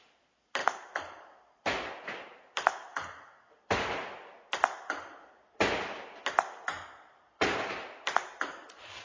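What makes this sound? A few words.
table tennis ball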